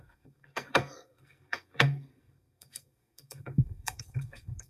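Typing on a computer keyboard: a few separate key clicks, the loudest about one and two seconds in, then a quicker run of lighter keystrokes near the end.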